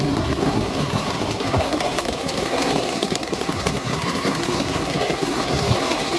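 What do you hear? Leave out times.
The steam whistle of a live-steam model locomotive sounds several tones together. It gives two long blasts.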